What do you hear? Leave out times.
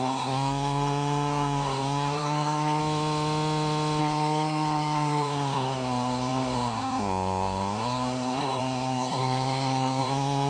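Small two-stroke engine of a Craftsman chainsaw running hard, its engine speed sagging and picking back up several times. It is being run on straight gas with no oil mixed in and no air filter, and has sawdust in it and smoke coming from the carburetor.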